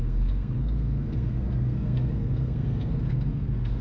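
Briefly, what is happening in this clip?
Semi-truck's diesel engine running steadily at low speed through a turn, heard inside the cab, with a light regular ticking over it.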